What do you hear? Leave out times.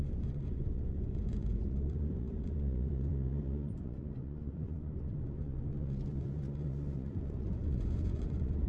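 A car driving on a road, with a steady low rumble of engine and tyre noise.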